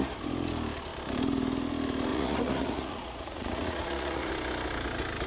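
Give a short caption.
Beta enduro dirt bike engine pulling slowly under load up wet rock, with the throttle opened in about five short revving bursts over a low, steady running note.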